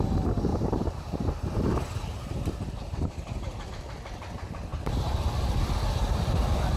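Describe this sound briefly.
Wind buffeting the microphone with low, gusty road and vehicle noise, recorded while moving along a road.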